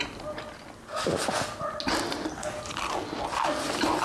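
Close-miked chewing and wet mouth sounds of a man eating with his mouth full, with a short falling 'mm'-like hum about a second in and a sharp wet smack near the end.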